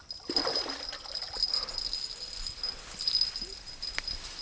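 A hooked fish splashing at the water's surface as it is reeled to the bank, with grass rustling as it is reached for. A steady high insect trill runs underneath.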